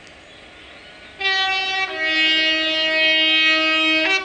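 Diesel locomotive sounding its two-tone horn: a short high note, then a longer low note, then a brief return to the high note before it stops. It is the warning given at a whistle board on the approach to a level crossing.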